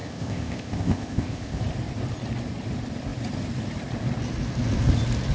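Storm wind gusting against the microphone in an uneven low rumble, over the hiss of heavy rain; the hiss grows a little louder in the last second or so.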